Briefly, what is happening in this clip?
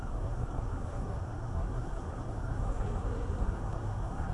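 Harley-Davidson Electra Glide Ultra Limited V-twin engine running steadily while riding, with even wind and road noise.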